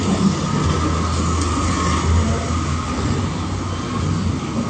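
Scalextric slot cars racing on a multi-lane track: a steady high whine from their small electric motors over a low hum, with one car passing close at the start.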